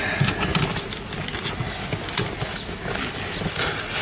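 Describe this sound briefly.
A child fumbling a Ford inflatable rear seat belt toward its buckle. The webbing rustles against its dual retractors, and the bulky latch plate knocks and clicks at the recessed buckle.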